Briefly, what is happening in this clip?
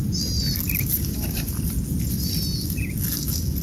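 A bird calling over and over.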